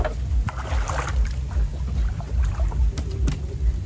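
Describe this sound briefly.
Water splashing and sloshing as a person wades through shallow floodwater, over a steady low wind rumble on the microphone.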